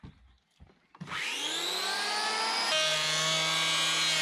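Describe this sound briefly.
Handheld circular saw trimming the ends of bent laminated wood beams in short runs. Its motor whine rises as it spins up.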